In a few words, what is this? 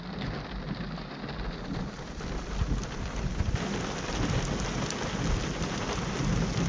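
rain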